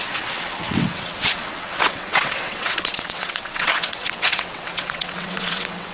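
Footsteps of a person walking over grass and dirt: irregular steps and scuffs, some sharper than others.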